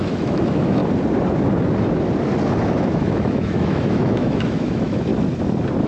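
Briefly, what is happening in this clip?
Steady wind buffeting the microphone over rushing water, aboard a sailboat under sail with the engine off.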